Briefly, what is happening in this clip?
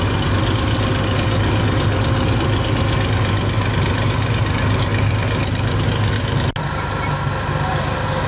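Tractor diesel engine running steadily under load, driving a trailer-mounted mustard-oil expeller.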